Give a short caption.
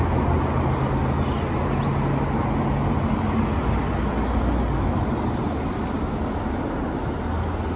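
Road traffic.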